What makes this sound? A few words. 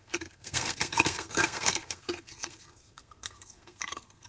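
ice chewing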